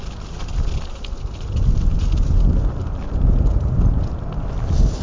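Wind buffeting a helmet-mounted microphone as an electric scooter rides over a bumpy dirt trail, an uneven low rumble with the odd small knock.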